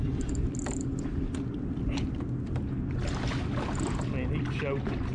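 Wind rumbling on the microphone and water lapping against a kayak, with scattered light clicks.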